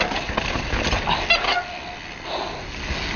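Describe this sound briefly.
Mountain bike clattering over rocks on a dirt descent.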